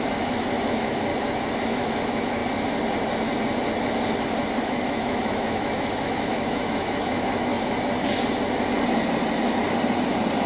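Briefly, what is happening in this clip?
Stadler Regio-Shuttle RS1 diesel railcar standing at the platform with its engine running steadily.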